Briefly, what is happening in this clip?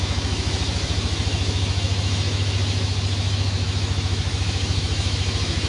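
Steady low hum of running machinery with a constant hiss above it, unchanging throughout.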